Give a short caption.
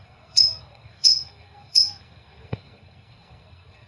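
Lovebird singing its long rattling ngekek trill.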